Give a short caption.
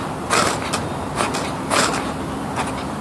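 A ferro rod being scraped to throw sparks into tinder: about five quick, sharp rasping strikes at irregular intervals.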